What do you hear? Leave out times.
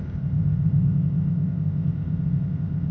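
KiHa 85 series diesel express railcar running at speed, with wheels rumbling on the rails.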